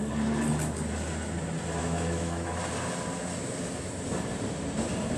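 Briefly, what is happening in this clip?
Leeds tram 399, an electric double-deck tram, passing close by and running away along the track.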